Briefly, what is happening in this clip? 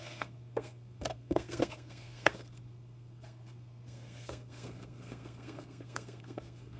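Cardboard product boxes being handled and pulled out of a cardboard shipping carton.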